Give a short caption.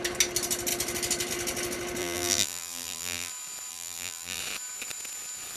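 Wood lathe spinning a heavy squared mahogany blank with a steady motor hum.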